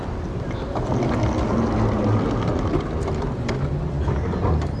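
Steady low rumble and hiss of a wheeled suitcase rolling over the floor and onto a descending escalator, with the running escalator and the terminal hall's background noise; it gets a little louder about half a second in, with a few faint clicks.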